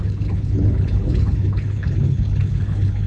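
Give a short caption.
Steady rain falling in a thunderstorm, with scattered drips ticking throughout, over a low steady hum.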